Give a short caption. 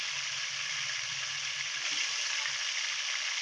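Chicken pieces sizzling as they fry in hot oil with onions in an aluminium pot, stirred with a steel ladle that scrapes and knocks against the pot a few times.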